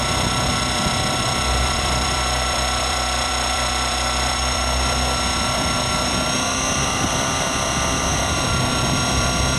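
Onboard sound of an Align T-Rex 550 electric RC helicopter in flight, heard from a camera on its frame: a steady, loud whine from the brushless motor and drivetrain over the low beat of the main rotor. The pitch shifts slightly a few times in the second half as the helicopter manoeuvres.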